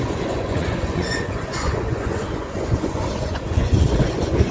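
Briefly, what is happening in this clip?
Loaded railroad tank cars of a freight train rolling past: a steady low rumble of steel wheels on rail.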